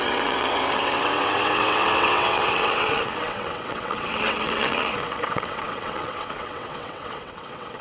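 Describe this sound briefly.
Boss Hoss motorcycle's 8.2-litre Chevrolet big-block V8 pulling hard under acceleration. It comes in suddenly, dips briefly.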